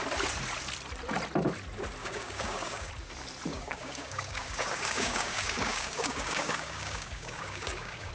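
Hooked silver salmon thrashing at the water's surface, throwing up repeated splashes; the loudest splashes come about one and a half seconds in and again near the end.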